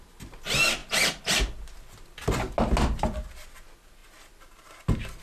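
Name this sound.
power drill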